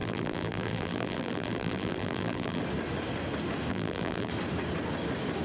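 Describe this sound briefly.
Freight train of hopper cars rolling past, its steel wheels clattering over the rail joints in a loud, steady rush of noise.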